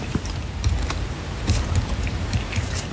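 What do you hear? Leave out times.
A cat purring steadily.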